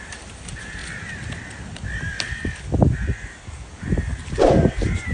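A bird calling over and over in short, crow-like caws, about one a second, over close rustling of bay laurel leaves handled at the microphone, with a sharp snap about four and a half seconds in.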